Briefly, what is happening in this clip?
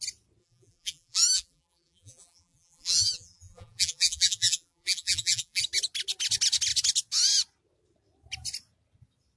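A caged sunbird, a young 'sogon', singing in bursts of rapid, very high-pitched chattering chirps.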